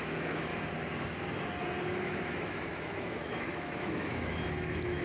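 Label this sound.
motor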